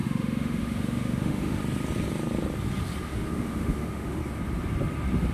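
A motorbike's engine running steadily while riding, with a thin, steady whine above the low engine hum. The hum eases a little about three seconds in.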